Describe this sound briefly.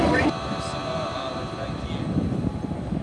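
A man laughing over crowd chatter.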